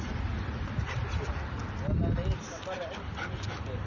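A Belgian Malinois whining faintly during heelwork. A brief, loud low thump comes about two seconds in.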